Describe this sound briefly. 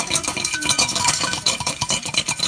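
A fox eating from a metal feed bowl fixed to a wire cage.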